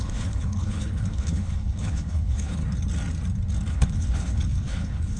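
Semi-truck's diesel engine running with a steady low rumble.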